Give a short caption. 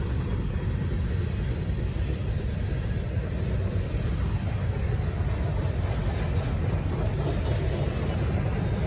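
Freight cars rolling past close by: a loud, steady rumble of steel wheels on the rails, with a few clicks.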